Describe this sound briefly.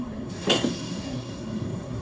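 Glass bottles and glasses clinking on a table.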